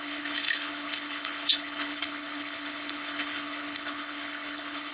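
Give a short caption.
Small plastic twisty-puzzle parts clicking and tapping as they are handled and fitted together. The clicks are sparse.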